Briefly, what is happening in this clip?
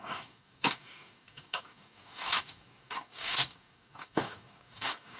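Needles on a Singer 360 knitting machine's metal needle bed being pushed back into place by hand: irregular sharp metallic clicks and clatter.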